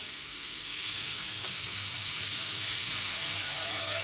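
Kitchen tap running a steady stream of water into a plastic salad spinner bowl that sits in a stainless steel sink, filling it with water.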